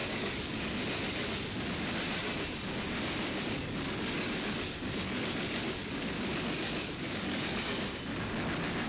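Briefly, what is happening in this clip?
A CSX coke train's hopper cars rolling past close by, their wheels clacking rhythmically over the rail joints.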